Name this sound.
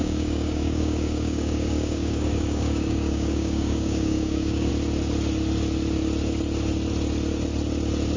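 ATV engine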